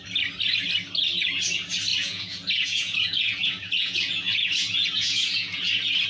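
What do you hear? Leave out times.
Clearwing budgerigars chattering and chirping in a continuous, busy stream.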